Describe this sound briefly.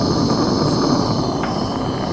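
Handheld propane torch flame hissing steadily as it heats the tin and solder for a patch.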